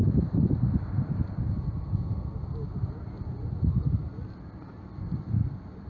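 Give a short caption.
Wind buffeting the microphone in irregular gusts.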